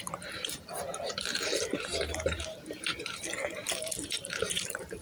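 Close-up chewing of a mouthful of rice and chicken, with irregular small wet smacks and clicks. Fingers scoop rice on the plate.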